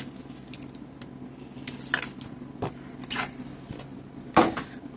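A few short, soft rustles and taps of a coin certificate card in a plastic sleeve being handled, the loudest near the end.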